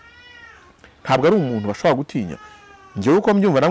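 A faint animal call in the background during a pause in the speech: one high, drawn-out cry that rises and falls, lasting about a second.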